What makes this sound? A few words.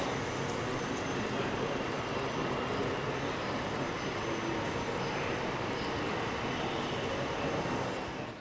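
model tractor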